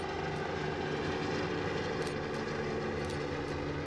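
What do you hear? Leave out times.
A medical helicopter's turbine engines and rotors running loud and steady as it lifts off a rooftop helipad and climbs away.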